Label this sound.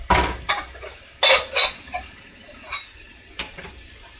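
running water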